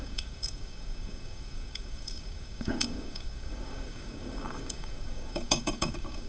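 Steel tweezers setting small brass lock pin parts into a metal pin tray: a scattering of light metallic clicks and taps, the sharpest near the end.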